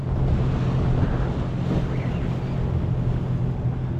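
Waves washing and breaking over jetty rocks, with wind buffeting the microphone, over a steady low hum.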